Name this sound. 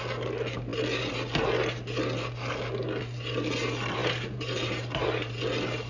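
spoon stirring pot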